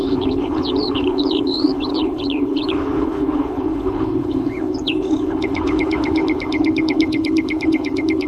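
Low, steady drone from wind-driven strings on a beech tree, picked up by piezo contacts and amplified. Songbirds chirp over it for the first few seconds, and about halfway through a rapid, even trill of about ten pulses a second starts and runs almost to the end.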